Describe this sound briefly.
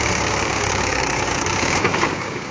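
Diesel engine of a Mahindra 475 DI tractor running hard under load as it tries to drag a loaded trolley out of mud, with a JCB backhoe loader's engine working behind it. The sound breaks off abruptly a few times.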